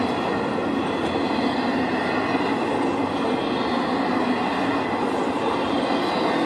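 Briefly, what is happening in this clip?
A train rolling steadily along the rails: a continuous, even rumble of wheels on track with a faint high ringing over it.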